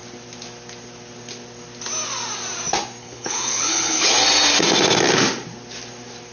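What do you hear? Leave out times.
Cordless drill/driver driving screws through pilot holes into a wooden plate.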